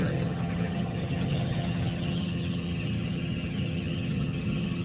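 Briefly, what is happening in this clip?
Kitchen faucet water starts running into the sink.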